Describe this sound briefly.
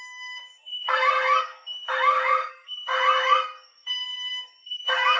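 Several security alarm panels and their sirens sounding a fire alarm together in the three-pulse fire pattern.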